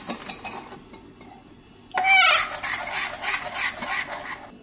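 A spoon clinks a few times against a ceramic bowl of batter, then about two seconds in a baby macaque gives a loud high call, followed by a run of quick, rough calls that stops just before the end.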